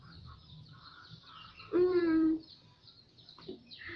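Birds chirping faintly in the background, with one short vocal sound from a person about two seconds in, held on a steady pitch for about half a second.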